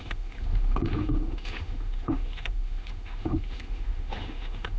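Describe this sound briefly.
Kayak paddling.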